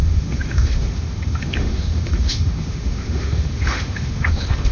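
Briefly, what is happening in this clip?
Water pouring and dripping off a wet fishing net as it is hauled up out of a river, with small splashes at irregular moments over a steady low rumble.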